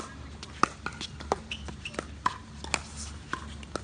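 Pickleball paddles striking a plastic pickleball in a fast rally: a quick run of sharp, irregularly spaced pocks, some with a brief ring after the hit.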